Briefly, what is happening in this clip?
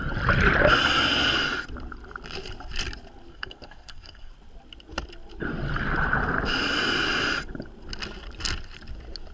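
Scuba diver breathing through a regulator underwater.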